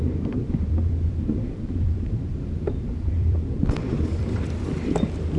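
Sailboat's inboard engine running at idle, a steady low rumble. Over it come light handling clicks and one sharp knock about three and a half seconds in as the stern mooring line is worked off its deck cleat.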